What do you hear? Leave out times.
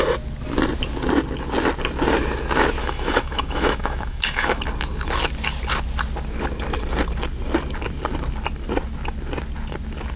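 Close-up crunching and chewing of Cap'n Crunch's Christmas Crunch cereal in milk, in many irregular crackling bites.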